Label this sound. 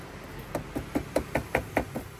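wheel-arch liner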